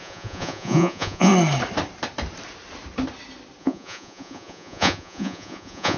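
Scattered light knocks, taps and shuffles of a person moving about on a carpet and handling a metal-cased power inverter, with two short falling tones about a second in.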